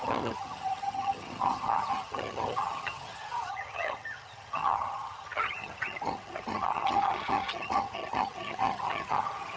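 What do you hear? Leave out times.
Wild animal calls.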